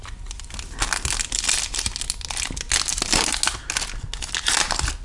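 Foil wrapper of a Topps Chrome trading-card pack crinkling and tearing as it is ripped open by hand, in irregular crackly bursts, the loudest near the end.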